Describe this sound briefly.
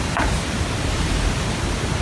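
Stylus tapping on an Apple Newton MessagePad 100's touchscreen.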